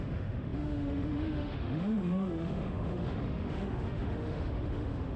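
Off-road motorcycle engine running on the track, its pitch rising and falling as the throttle is worked, under a loud, steady rushing noise.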